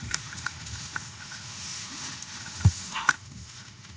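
Inside a stationary electric car's cabin: a low steady rumble with scattered light ticks, a dull thump about three seconds in and a sharp click just after it.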